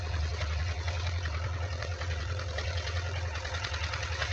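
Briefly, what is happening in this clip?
Scout walk-behind tractor's engine running steadily under load while ploughing.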